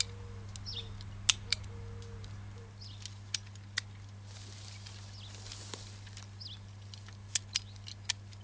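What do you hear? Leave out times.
Hand pruning shears snipping branches: scattered sharp clicks and snaps, some in a quick run of several, over a steady low hum.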